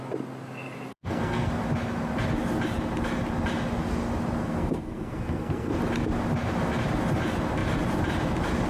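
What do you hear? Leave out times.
Steady rumbling hum of rooftop air-conditioning machinery running, with scattered ticks and scrapes.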